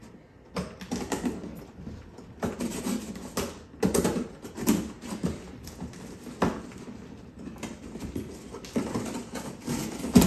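Cardboard shipping box being opened by hand: packing tape torn off and cardboard scraped, rustled and knocked in irregular bursts.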